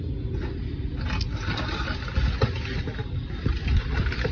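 Aluminium foil crinkling faintly as it is peeled back and opened, with scattered small crackles and clicks.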